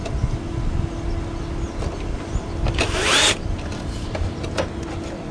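Bosch cordless drill whirring in one short burst about halfway through, driving a screw through a screen gutter guard into the gutter, followed by a sharp knock or two.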